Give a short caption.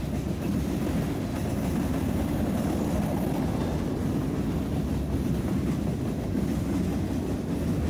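Freight train cars rolling past close by: a loud, steady rumble of steel wheels on the rails with repeated clacking as the wheels cross rail joints.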